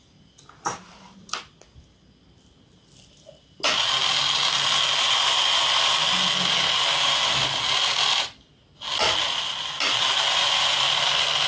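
Small 45 rpm geared DC motor running and turning two plastic spur gears that drive a wooden flapping-wing linkage: a steady, loud mechanical whirring rattle. It starts a little over three and a half seconds in, after a few clicks of parts being handled, cuts out for about half a second near the middle, and starts again with a click.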